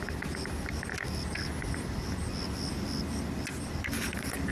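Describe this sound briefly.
Insects chirping in a high, fast-pulsing trill over a low steady rumble, with scattered clusters of sharp clicks.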